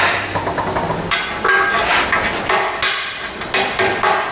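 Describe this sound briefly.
Sand being scraped and brushed around a small cast-iron wedge-test casting in a metal sand pan.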